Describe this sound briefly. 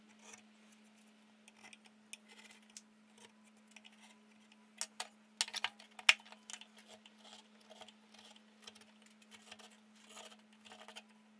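Hand carving gouge paring shavings from the bowl of an olive-wood spoon blank: a steady run of short, faint scraping cuts, with a few sharper clicks now and then, over a faint steady hum.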